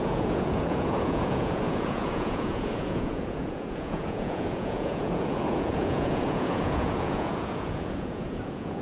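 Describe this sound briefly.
Surf breaking on a sandy beach in strong wind.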